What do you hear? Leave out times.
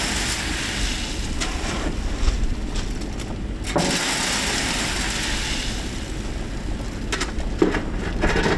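Concrete pouring down a steel chute into foundation formwork.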